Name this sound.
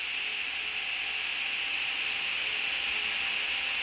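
white noise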